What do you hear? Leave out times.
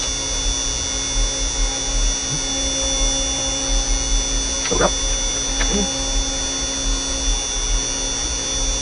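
Steady electrical hum and buzz from powered audio gear, with a few light clicks and knocks as RCA cables are handled and plugged into a crossover.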